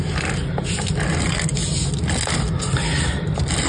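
Cardstock being handled and slid across a paper-crafting grid mat as a card layer is placed and pressed down, with soft scraping and a light tap about two seconds in, over a low steady hum.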